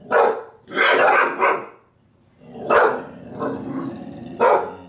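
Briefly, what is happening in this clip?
Two dogs barking at something outside a window.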